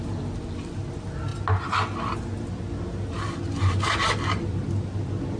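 Kitchen knife slicing raw buffalo meat on a cutting board: the blade drawing through the meat and knocking on the board, with a sharp tap a little under one and a half seconds in and a quick run of strokes around three and a half seconds in.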